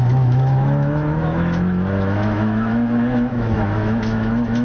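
Peugeot 106 XSi rally car's four-cylinder engine heard from inside the cabin under full load, revs climbing steadily for about three seconds, dipping briefly about three and a half seconds in, then held high.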